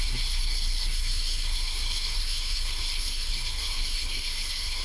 Birds singing, Cicadas cry, in the woods
Yuchi Township, 華龍巷43號, 26 April 2016